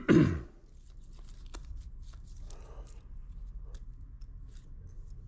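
A short two-part cough-like burst of a man's voice just under half a second in. Then faint scattered light clicks and scrapes of steel feeler gauge blades being changed and slid between the camshaft lobes and valve followers to check the valve clearances.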